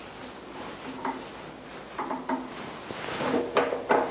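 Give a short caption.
Hand tapping: a T-handle tap wrench turning a spiral flute tap into an aluminium fixture, with scattered faint clicks and creaks of the tool and hands on the wrench.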